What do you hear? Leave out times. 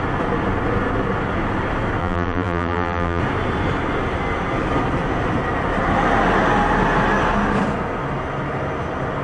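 Tram running on its rails, heard from the driver's cab.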